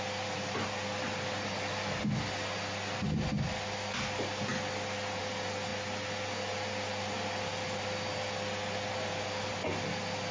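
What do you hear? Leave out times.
Canister vacuum cleaner running with a steady drone, broken by scattered knocks and thuds.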